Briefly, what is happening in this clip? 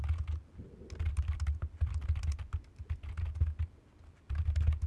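Typing on a computer keyboard: bursts of quick keystrokes with short pauses between them.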